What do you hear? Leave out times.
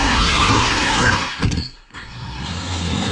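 GEPRC 3.5-inch cinewhoop FPV drone's brushless motors and propellers humming, the pitch wavering and jumping with throttle.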